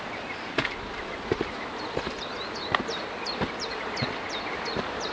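Footsteps at walking pace, about one step every two-thirds of a second, on a hard path. From about two seconds in, a small bird sings a quick run of short, high, falling notes.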